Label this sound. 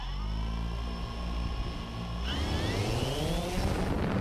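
drone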